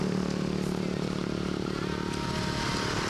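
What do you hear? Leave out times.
A small engine running steadily at a constant pitch, loud throughout.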